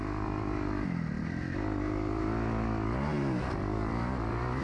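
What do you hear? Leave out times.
Motocross dirt bike engine revving hard, its pitch rising and falling again and again with throttle and gear changes.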